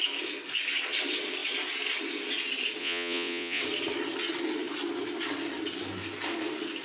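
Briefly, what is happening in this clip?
Milk squirting in quick jets from a Holstein-Friesian cow's teats into a steel bucket during hand milking: a steady rushing sound.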